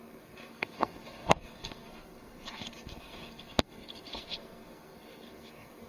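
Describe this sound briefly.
Handling noise as the camera is moved and set down: rustling and scraping with a few sharp knocks.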